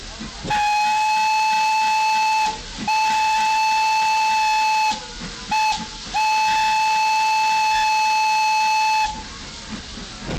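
Steam locomotive whistle, loud and single-toned, blown in the long–long–short–long pattern: the signal for approaching a road crossing.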